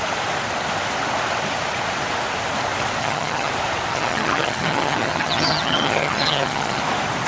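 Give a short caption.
Steady rushing outdoor ambience by the shore.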